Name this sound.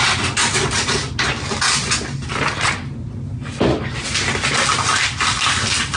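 rustling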